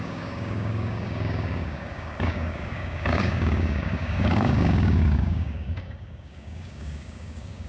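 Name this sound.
motorcycle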